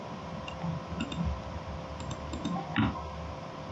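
A single sharp computer mouse click about three-quarters of the way in, with a few fainter ticks before it, over a faint steady electrical hum.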